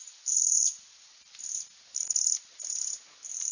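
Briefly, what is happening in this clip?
Bohemian waxwings giving their high, ringing trilled calls.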